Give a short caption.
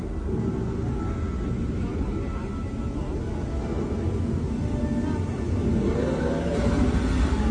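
Steady low rumble aboard a theme-park ride boat moving along its water channel.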